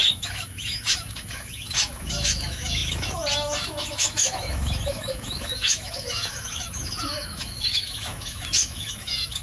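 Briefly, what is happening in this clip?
A mixed aviary flock of small finches (owl, Gouldian and society finches) and rosy Bourke's parakeets chirping with many short, high calls, while wings flutter as birds fly to and from the feeder.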